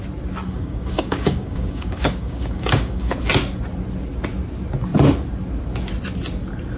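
Tarot cards being shuffled and drawn by hand: scattered light clicks and snaps of the cards, with one louder knock a little past four and a half seconds in.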